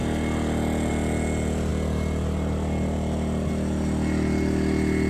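Portable gasoline generator engine running steadily with an even hum, growing slightly louder about three and a half seconds in.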